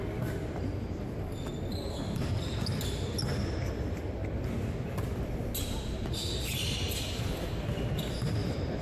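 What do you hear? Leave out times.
Basketballs bouncing on a hardwood gym floor during a shooting drill, with scattered sharp thuds, short high sneaker squeaks and indistinct voices in a large gym.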